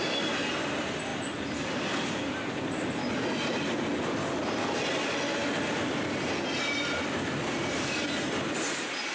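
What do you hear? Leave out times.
Double-stack intermodal freight train rolling past close by: the steady rumble and rattle of container well cars, with the clickety-clack of wheels over rail joints and now and then a short high wheel squeal.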